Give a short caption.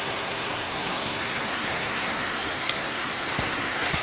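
Steady rushing of a stream.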